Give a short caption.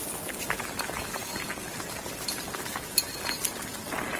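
Soup bubbling at a boil in a pot.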